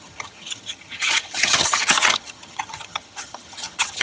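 Paper pages of a junk journal being turned by hand, rustling and crinkling. The loudest rustling comes in a cluster about one and a half to two and a half seconds in, with a few smaller rustles near the end.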